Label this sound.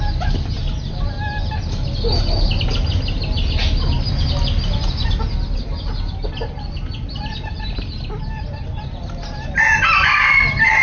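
rooster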